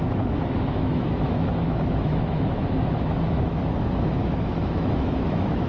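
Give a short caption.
Cabin noise inside a Rimac Nevera R electric hypercar accelerating flat out from about 290 to over 430 km/h.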